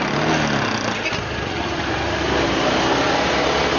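Motorcycle engines running, their exhaust blowing into balloons held over the tailpipes.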